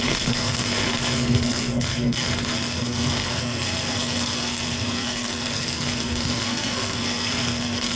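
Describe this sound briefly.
Electric arc welder laying a continuous weld: a steady crackling hiss over a low, even hum, as the engine-mount bracket is welded onto the go-kart's engine plate.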